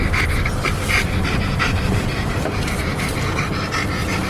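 A dog panting quickly and evenly, about three breaths a second, inside a moving car, with the low rumble of the car underneath.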